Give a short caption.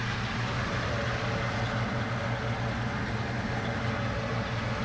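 1953 Chevrolet panel truck's inline six-cylinder engine idling steadily, heard from over the open engine bay. It runs nice and smooth, and the owner takes its only trouble to be the carburetor.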